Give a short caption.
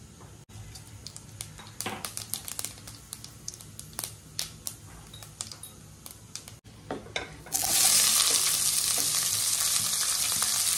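Cumin, nigella, fenugreek and fennel seeds sizzling in hot oil in a kadai, stirred with a metal spoon that clicks against the pan.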